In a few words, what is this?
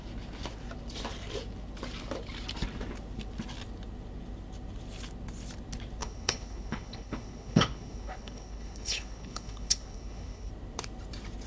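trading cards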